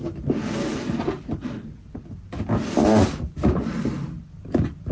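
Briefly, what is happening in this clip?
Cardboard toy box being handled and turned over: a run of irregular rubbing and scraping noises.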